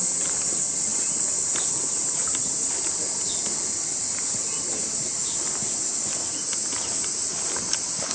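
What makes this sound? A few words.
insects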